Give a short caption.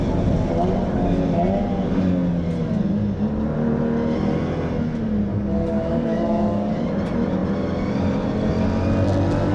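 BMW M235i Racing's turbocharged straight-six engine heard from inside the cabin at race pace. The pitch climbs through the gears, drops suddenly at each upshift, and falls away under braking before climbing again, several times over.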